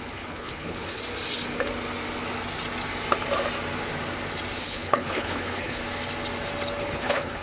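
Soaked rice sliding out of a plastic bowl into a pot of simmering masala water, coming in several short hissing pours, with a few sharp knocks as the bowl is tapped to shake the rice loose. A steady low hum runs underneath.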